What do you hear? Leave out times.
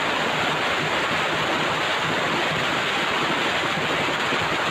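Strings of firecrackers going off in one continuous, dense crackle without a pause.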